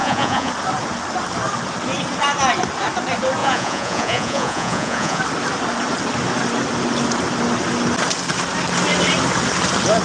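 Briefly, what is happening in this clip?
Floodwater splashing and sloshing as it is churned up in a flooded street.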